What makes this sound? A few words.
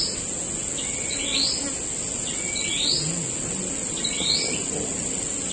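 insects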